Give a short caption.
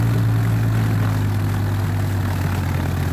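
Farmall Cub tractor's four-cylinder engine running steadily while chopping dry corn stalks.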